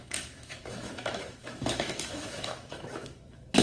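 Small clicks and rustles of jigsaw puzzle pieces being handled, with one sharper, louder knock near the end.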